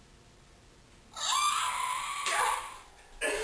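A person screaming: a loud cry begins about one and a half seconds in, holds one pitch for about a second, then falls away. A short vocal sound follows near the end.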